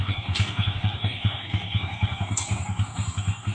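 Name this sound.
motorcycle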